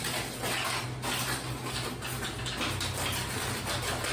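Aluminium foil crinkling and rustling as it is handled over a baking pan, with a few light knocks.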